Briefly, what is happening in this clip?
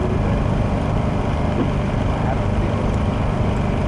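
Steady low rumbling background noise, with a few faint short tones here and there.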